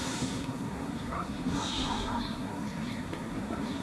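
Phone keypad touch-tones: a quick run of short beeps, about four of them from a second in, as a phone number is dialed, here the bank's fraud line. A faint steady hum runs underneath.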